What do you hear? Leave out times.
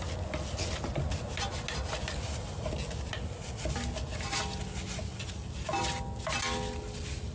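A wheel brush scrubbing a wet alloy car wheel: irregular brushing and scraping strokes with light knocks against the rim, and a few brief squeaks.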